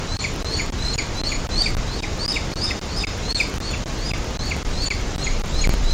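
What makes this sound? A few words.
eagle chick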